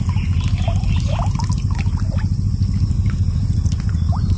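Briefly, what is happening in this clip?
Water splashing and dripping as a mesh fish trap full of fish is lifted and handled in shallow water, with scattered small splashes and clicks over a steady low rumble.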